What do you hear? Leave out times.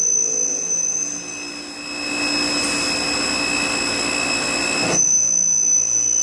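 Rüsch RDU CNC beam drilling and sawing line running: a steady mechanical whir with several constant high-pitched whines.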